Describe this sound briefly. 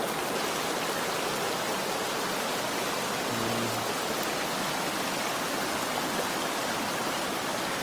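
Elwha River rushing.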